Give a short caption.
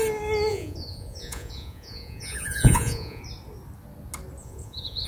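Small birds chirping and twittering, faint.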